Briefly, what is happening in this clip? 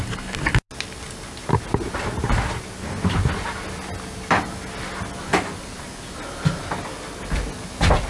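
Low steady hum inside an ET22 electric locomotive's cab.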